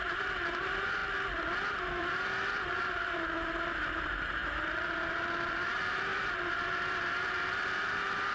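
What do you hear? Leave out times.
Compact speedcar's engine running hard at high revs, heard from the car itself.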